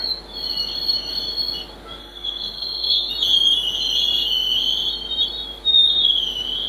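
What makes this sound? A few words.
train wheels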